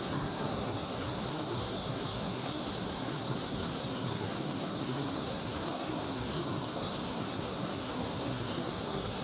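A mountain river rushing, a steady, unbroken noise.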